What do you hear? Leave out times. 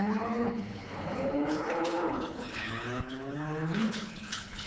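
Several cattle mooing in a crowded pen, long calls that rise and fall in pitch, often overlapping one another, with scattered sharp knocks among them.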